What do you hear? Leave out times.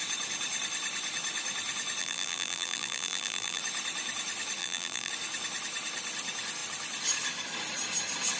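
A metal lathe turning a tractor brake drum, with the cutting tool machining the drum's face: a steady machine noise with a high-pitched whine.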